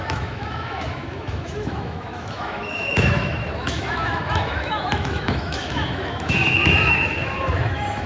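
Busy gymnasium din of many voices, with volleyballs thudding and bouncing on the hardwood floor. Two short steady whistle blasts, typical of a referee's whistle, come about three and six and a half seconds in, and voices grow louder near the end.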